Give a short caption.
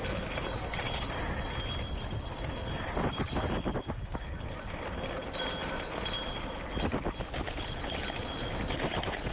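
Gravel bike riding fast over a dirt trail: tyre noise and the bike rattling over the bumps, with wind rushing over the camera microphone.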